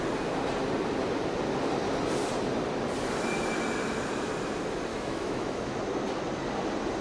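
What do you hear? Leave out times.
R62A subway train pulling into the station, a steady loud rumble of steel wheels on rail. Short high squeals break in several times as it slows, a thin tone ringing in two of them.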